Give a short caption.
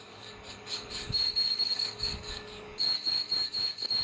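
Metal lathe cutting a large spinning workpiece.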